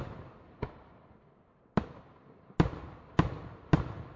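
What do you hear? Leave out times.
Aerial fireworks shells bursting in rapid succession.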